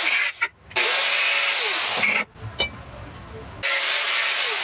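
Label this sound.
angle grinder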